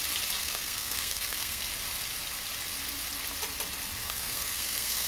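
Chopped onions frying in hot oil in a pan, a steady sizzle with a few faint ticks.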